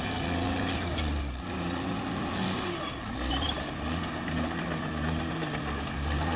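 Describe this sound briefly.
Caterpillar D6R XL crawler bulldozer's diesel engine working under load as it pushes brush and soil, its pitch rising and falling with the work.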